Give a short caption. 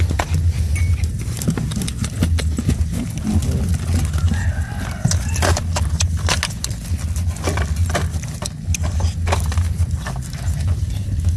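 Young puppies nursing from their mother dog: scrabbling, rustling and small clicks.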